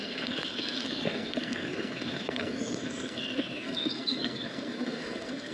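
Shallow river flowing over a gravel bed as a steady rush, with small birds chirping briefly near the middle and a few light clicks.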